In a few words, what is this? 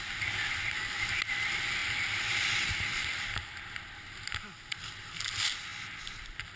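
snow sliding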